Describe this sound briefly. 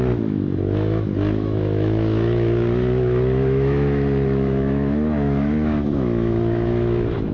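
Pit bike engine running hard, its pitch falling sharply and climbing back several times as it is revved up and down.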